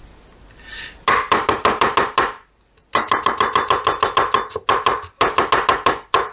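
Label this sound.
knife chopping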